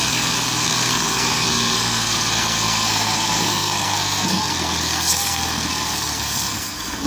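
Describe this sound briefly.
Diesel farm tractor engine working under heavy load, pulling a trolley piled with soil.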